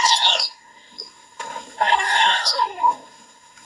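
Two loud, drawn-out animal calls, about a second each. Each rises a little, holds, then slides down in pitch. A single sharp click falls between them.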